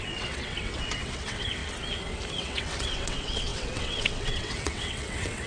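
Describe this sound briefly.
Small birds chirping in the background.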